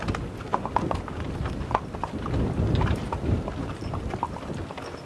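Hoofbeats of a pair of Hucul horses pulling a wagon on wet asphalt, an irregular run of clopping clicks, with a low rumble swelling about two and a half seconds in and fading a second later.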